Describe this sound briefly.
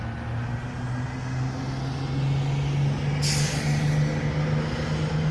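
A bus engine running steadily.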